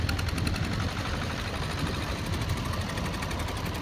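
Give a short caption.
Boat engine running steadily under way, a low drone with a constant rush of water and wind over it.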